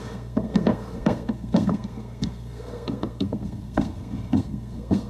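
Screwdriver turning the mounting-ring screws of a garbage-disposal mount up against a stainless sink's drain flange, giving irregular light clicks and rubbing of tool and metal parts.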